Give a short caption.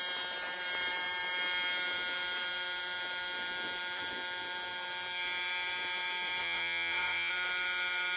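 Steady electric motor buzz of paint-spraying equipment, with the hiss of a spray gun as enamel is sprayed.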